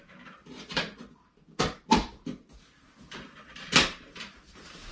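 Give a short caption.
Metal hoop tubing of a paramotor cage being handled and slotted together: scattered clicks, knocks and rattles of the tubes.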